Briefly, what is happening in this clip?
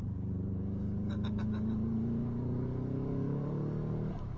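Turbocharged Subaru WRX flat-four engine under hard acceleration, heard from inside the cabin.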